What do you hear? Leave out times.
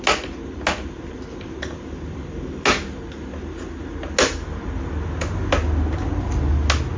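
Small screwdriver work on a laptop's metal bottom cover.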